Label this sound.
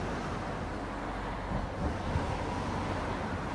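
ocean waves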